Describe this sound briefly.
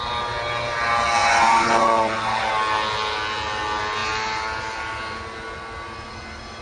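Diesel locomotives with GM engines hauling a cement train, a droning engine note that climbs slowly in pitch.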